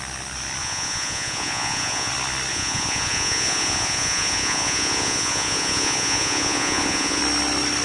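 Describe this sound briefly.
Electric RC helicopter, a HobbyKing 550 flybar model converted to 600-size main blades and tail boom, running at hover: a steady high motor whine over the rotor noise, swelling and easing slightly.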